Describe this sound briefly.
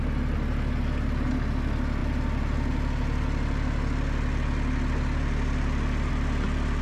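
Jinma LD254 compact tractor's diesel engine running steadily while the tractor drives and pushes backfill dirt with its loader.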